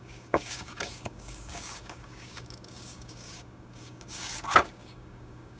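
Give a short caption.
Sheets of patterned scrapbooking paper and journal cards being handled and flipped through: crisp paper rustles and light taps come at irregular intervals.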